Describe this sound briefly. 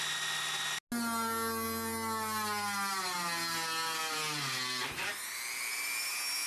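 Dremel Moto-Saw scroll saw running steadily while cutting thin fibreboard.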